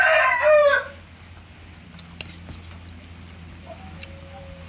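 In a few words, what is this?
rooster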